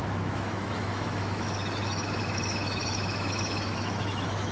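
Steady low hum and hiss, with rapid, high-pitched chirping calls coming in about a second in and repeating continuously.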